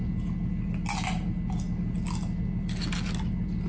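Close-up chewing of a tortilla chip, crunching in a few short bursts about one, two and three seconds in, over a steady low hum.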